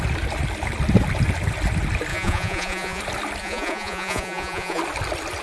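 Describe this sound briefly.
Shallow water flowing and trickling over rocks.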